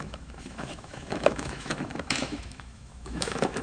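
Clear plastic wrap on new art supplies being handled and peeled off, crinkling with irregular crackles and clicks and a louder rustle a little past two seconds in.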